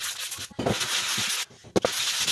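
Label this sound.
hand file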